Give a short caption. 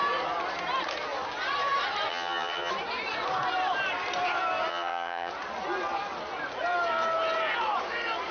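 Spectators in the stands talking over one another in loose, indistinct chatter.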